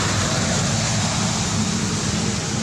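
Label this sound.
background noise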